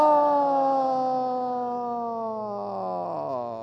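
A man's voice holding one long, drawn-out sung note that slowly falls in pitch and fades, wavering and dipping lower about three seconds in.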